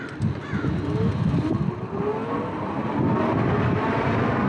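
Electric motor of a 750 W fat-tire e-bike whining and rising slowly in pitch as it accelerates under full throttle. Wind rumble on the microphone grows steadily louder with the speed.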